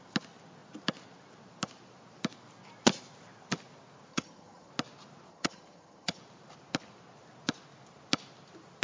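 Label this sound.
clicking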